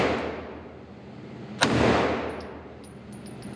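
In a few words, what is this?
pistol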